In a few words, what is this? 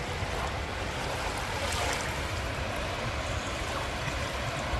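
sea waves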